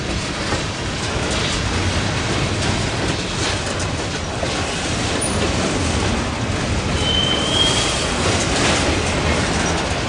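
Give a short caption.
Train rolling past: a steady low rumble of railcars with faint wheel clicks over the rails, and a few brief high-pitched wheel squeals.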